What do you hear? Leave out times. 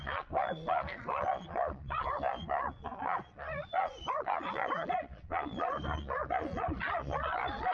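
Several dachshunds barking and yapping at a cat perched out of reach above them. The short barks and yips come in a rapid, overlapping, unbroken stream.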